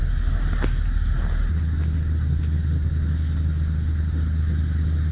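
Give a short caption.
A steady low background hum with a faint high-pitched whine above it, and no distinct handling sounds.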